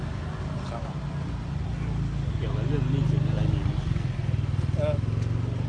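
Steady low hum of a motor vehicle engine idling close by, growing louder about halfway through, with a man's voice speaking faintly over it.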